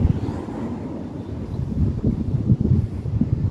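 Wind buffeting the Samsung Galaxy A32 5G's microphone outdoors: an uneven low rumble coming in irregular gusts.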